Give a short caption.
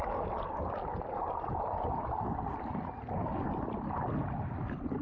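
Muffled, gurgling rush of water heard through an underwater camera as the kayak moves along, busy and uneven.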